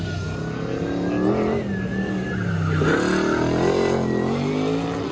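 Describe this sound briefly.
Car engines being driven hard around a cone course, revving up and easing off over and over so the engine pitch keeps rising and falling.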